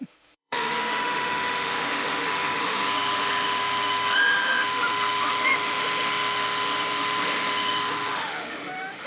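Leaf blower running at full speed, a loud steady whine that starts abruptly about a second in. Near the end its pitch falls as it winds down.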